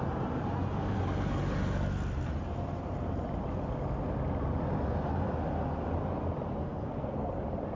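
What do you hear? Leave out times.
Vehicles passing close by at road level.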